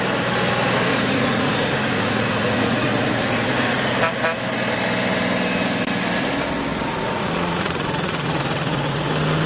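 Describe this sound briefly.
Heavy diesel truck engines running flat out under load while pulling a weight-transfer sled.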